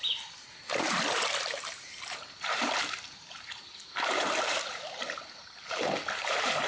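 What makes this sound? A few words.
water splashing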